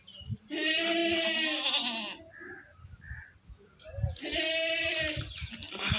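Goat bleating twice, two long wavering calls each about a second and a half long with a short pause between.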